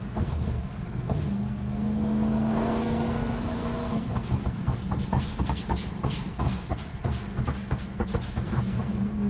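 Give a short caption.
Dodge Charger SRT's HEMI V8 running at highway speed, heard from inside the cabin, its note rising and falling as the throttle changes.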